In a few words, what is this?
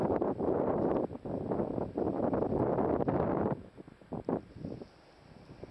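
wind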